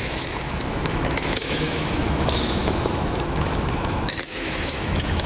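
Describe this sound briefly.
Metal carabiners and rope-access hardware clinking and clicking as carabiners are handled and clipped together, many short sharp clicks over a rustle of rope and harness webbing.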